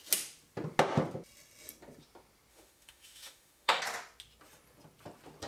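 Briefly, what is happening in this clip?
Irregular knocks, clicks and rattles of gear-shift cables and their fittings being handled and fed along a bare sheet-steel car body tunnel, with metal tapping on metal now and then.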